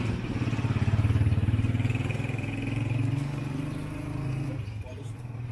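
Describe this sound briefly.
Street noise.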